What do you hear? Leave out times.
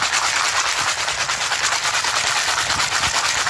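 Wet horn snail shells being rubbed and swirled together by hand in a plastic basin of water to wash them.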